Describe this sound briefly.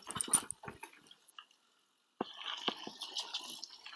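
Mountain bike riding down a rough dirt trail: tyres and frame rattling with sharp knocks over bumps, and the rear freehub ticking rapidly while coasting.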